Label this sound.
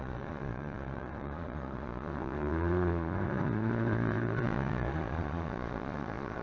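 motorcycle engine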